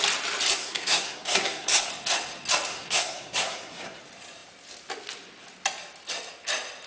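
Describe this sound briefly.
Steel tamping rod being driven down into fresh concrete in the metal cone of a Vee-Bee consistometer, compacting a layer with repeated strokes.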